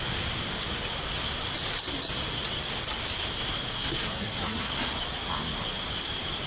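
Steady high insect drone, with a few light rustles and clicks of dry leaf litter as baby macaques shift about on the ground.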